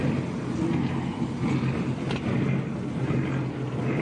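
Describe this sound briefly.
Rail speeder's engine running steadily with an even hum.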